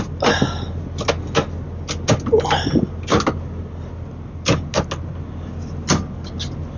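Plastic fascia trim around a truck sleeper's fridge cubby being tugged at by hand: a string of irregular sharp clicks and knocks, over a steady low hum.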